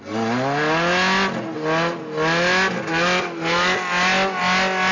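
Jeep CJ-style off-roader's engine revving hard as its wheels spin in the dirt. The pitch climbs sharply just after the start, then surges up and down about six times.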